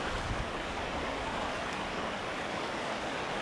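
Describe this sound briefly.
Swift stream water rushing steadily.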